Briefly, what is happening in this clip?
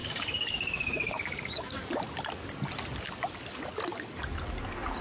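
Lion lapping water at the edge of a pool: a scatter of small wet clicks and splashes.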